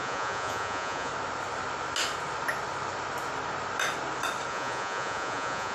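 Metal fork and spoon clinking against a plate while picking at fried fish: a sharp clink about two seconds in and another about four seconds in, each followed by a lighter one, over a steady background hiss.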